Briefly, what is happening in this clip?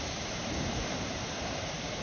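Ocean surf breaking and washing ashore.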